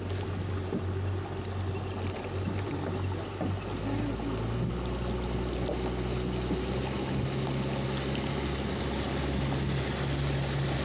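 A small boat's outboard motor runs steadily under a rush of water along the hull. About three and a half to four and a half seconds in, the engine note climbs and gets stronger as the boat speeds up. It cuts off suddenly just before the end.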